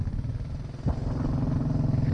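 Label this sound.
motorcycle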